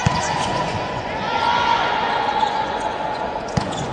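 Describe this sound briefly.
A volleyball rally in an indoor hall: sharp ball contacts scattered through the play and sneakers squeaking on the court.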